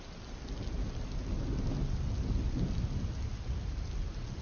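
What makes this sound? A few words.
thunder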